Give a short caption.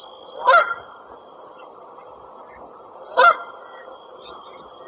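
Canada geese honking on the water.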